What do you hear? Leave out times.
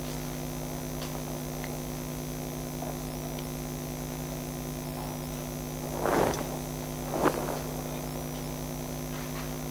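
Steady electrical mains hum from the sound system.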